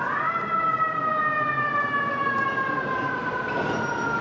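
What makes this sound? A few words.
fire engine siren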